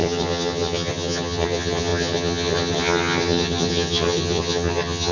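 Small decorative rock fountain: a thin stream of water trickling and splashing steadily down over stones into a little pool.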